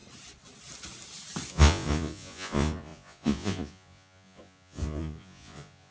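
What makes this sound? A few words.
foam roll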